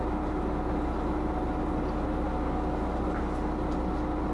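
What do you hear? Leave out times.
Diesel railcar of the Hitachinaka Seaside Railway running, heard from inside the car: a steady engine and drivetrain hum.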